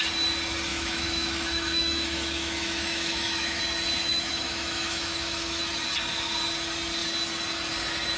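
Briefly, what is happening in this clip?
YT6601 2 kW electric snow blower running with a steady motor whine over a rushing noise.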